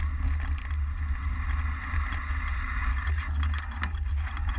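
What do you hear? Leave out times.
Mountain bike riding fast over a forest trail: wind rumbling steadily on the microphone, knobby tyres rolling over dirt and dry leaves, and many short clicks and rattles from the bike over bumps.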